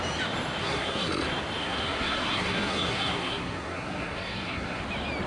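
Steady wash of surf breaking behind a resting flock of gulls and terns, with one brief loud burst about a second in and a few short, high bird calls in the second half.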